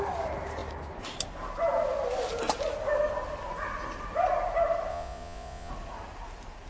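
A dog whining in several drawn-out whines, each under a second long.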